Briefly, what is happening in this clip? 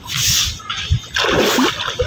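A dense crowd of fish thrashing and splashing at the water's surface in a feeding frenzy over thrown pellets.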